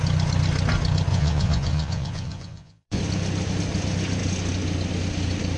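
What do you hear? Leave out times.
Ford 640 tractor's four-cylinder engine running at a steady idle.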